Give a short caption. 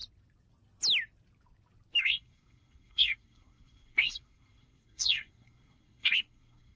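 Red-cowled cardinal calling.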